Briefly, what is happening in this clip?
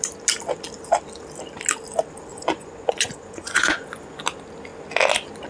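Close-up eating sounds of a person chewing mouthfuls of curry, meat and rice eaten by hand: wet chewing, lip smacks and sharp mouth clicks at an irregular pace.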